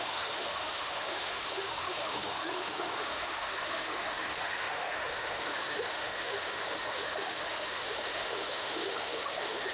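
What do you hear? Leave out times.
Fast-flowing river water running over a shallow bed: a steady, even rushing with small splashes now and then.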